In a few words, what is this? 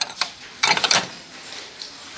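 plates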